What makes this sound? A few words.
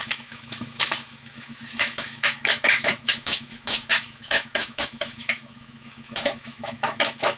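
spatula and pan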